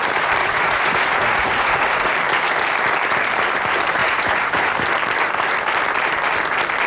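Studio audience applauding, a steady sustained round of clapping.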